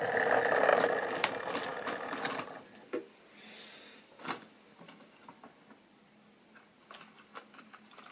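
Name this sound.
model train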